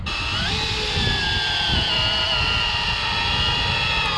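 Cordless drill motor running steadily for about four seconds with a high whine whose pitch dips slightly, then stopping near the end.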